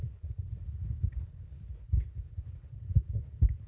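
Irregular low thumps over a low rumble, with a few faint short high ticks; the sharpest thumps come near the end.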